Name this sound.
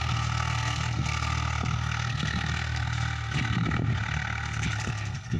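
tractor engine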